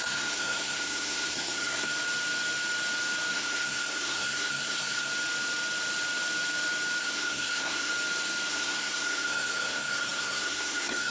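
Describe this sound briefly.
Forge running with a steady rushing hiss and a thin, steady high whine.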